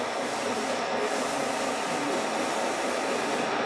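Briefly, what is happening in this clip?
Radio-controlled model tipper semi-truck running, giving a steady mechanical whir and hum with a few faint clicks.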